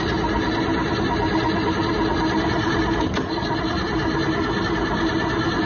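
Chevrolet 454 big-block V8 marine engine cranking over on its starter motor, with a spark plug out and a compression gauge screwed into the cylinder: a steady starter whine and churn as pressure builds on the gauge. A sharp click comes about three seconds in.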